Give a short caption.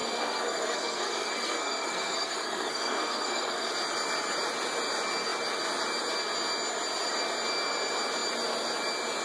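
Leaf blower running steadily: a loud, even rush of air with a steady high whine over it.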